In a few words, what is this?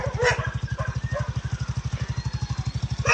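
dog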